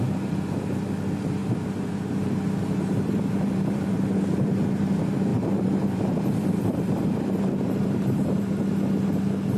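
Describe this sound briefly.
Steady drone of a large road vehicle's engine cruising at highway speed, heard from inside beside the side window, over a constant rush of tyre and wind noise.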